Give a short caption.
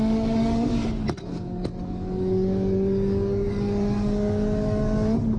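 Big-turbo Volkswagen Jetta engine at full-throttle acceleration, heard from inside the cabin.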